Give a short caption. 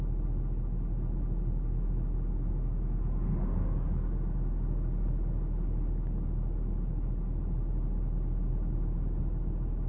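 Steady low rumble of a car idling, heard from inside the cabin.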